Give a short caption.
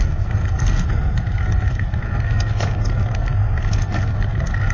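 Steady riding noise on a bike-mounted GoPro: a loud constant low rumble of wind and road.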